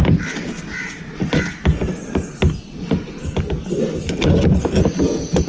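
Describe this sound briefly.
Scattered sharp plastic clicks and knocks as a clip remover prises out the push-in plastic retaining clips of a Ford Figo Aspire's lower front bumper extension, with birds calling in the background.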